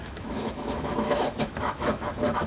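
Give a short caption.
A coin scratching the coating off a scratch-off lottery ticket.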